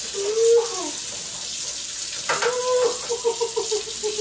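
Kitchen tap running into the sink, a steady hiss of water. Over it, a loud whine-like pitched tone: a short rising tone near the start, then from about halfway a held tone that pulses several times a second, and another brief tone at the very end.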